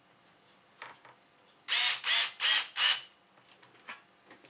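Small cordless electric screwdriver whirring in four short bursts in quick succession, about two seconds in, driving a screw to mount a shock absorber on an RC truck's plastic chassis.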